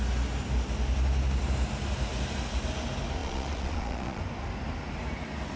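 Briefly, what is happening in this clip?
Steady low rumble, with a few short bouts of crinkling and clicking as plastic noodle packets are handled close to the microphone.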